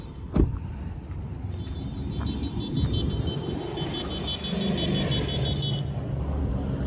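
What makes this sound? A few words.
traffic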